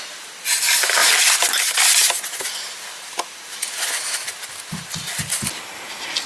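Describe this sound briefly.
Gloved hands working at a car's transfer case drain: faint rustling and scattered small clicks and taps.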